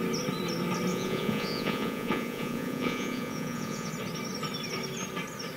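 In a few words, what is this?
train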